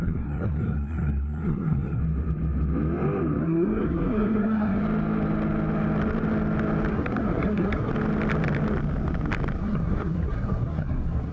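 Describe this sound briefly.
Jet boat's big-cubic-inch aluminum engine, topped with a blower, running under way.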